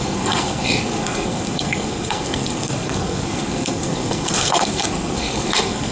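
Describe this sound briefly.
Raw chicken leg quarters being laid and pressed into a disposable aluminium foil baking pan over cut vegetables: a handful of scattered soft wet clicks and crinkles of the foil pan and chicken skin, over a faint steady hiss.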